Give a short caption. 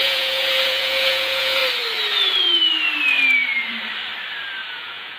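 Electric ULV cold fogger's blower motor running steadily, a high whine over rushing air as it sprays a fine mist of plain water.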